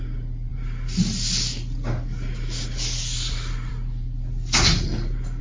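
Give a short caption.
Steady low hum.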